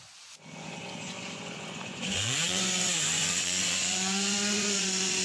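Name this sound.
chainsaw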